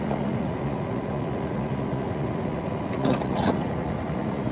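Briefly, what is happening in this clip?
Case 580L backhoe's diesel engine running steadily under digging load.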